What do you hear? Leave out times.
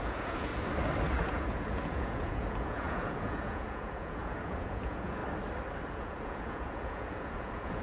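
Steady road and engine noise of a car driving through city streets.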